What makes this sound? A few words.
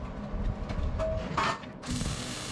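welder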